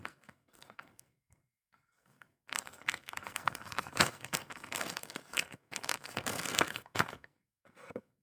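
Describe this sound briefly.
Packaging being handled.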